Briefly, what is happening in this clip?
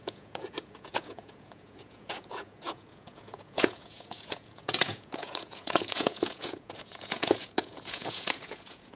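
Scissors snipping open a cardboard trading-card mini box, with crinkling and tearing of its wrapping and the rustle and clicks of the cardboard being handled.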